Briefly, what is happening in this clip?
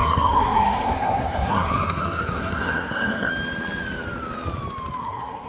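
LifeTeam air-ambulance helicopter flying overhead with steady rotor and engine noise.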